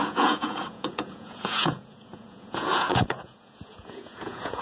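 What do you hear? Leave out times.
Phone handling noise: a scatter of knocks, clicks and scrapes as the phone is moved about.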